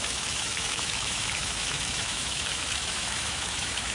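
Steady patter and hiss of falling water, many small drops striking a surface.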